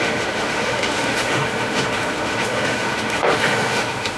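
Sauce sizzling and simmering in a cast-iron Dutch oven while it is stirred with a wooden spoon, with one sharp knock about three and a half seconds in.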